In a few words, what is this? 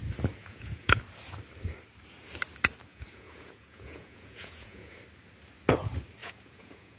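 footsteps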